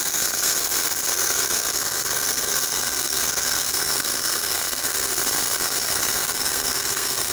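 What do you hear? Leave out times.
Flux-core wire-feed arc welding overhead on a beveled plate, the root pass: the arc burns steadily without a break, set hot at 25 volts with 300 wire feed speed to keep spatter down.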